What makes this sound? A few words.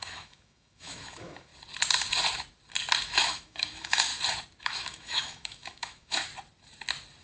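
slime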